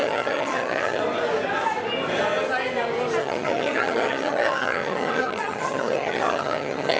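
Several people talking at once, their voices overlapping in a crosstalk argument, with no single speaker standing out.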